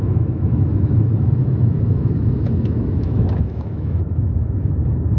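Steady low road and engine rumble of a moving car, heard from inside the car. It eases a little about three and a half seconds in.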